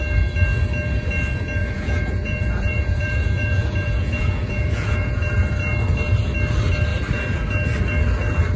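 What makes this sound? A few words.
freight train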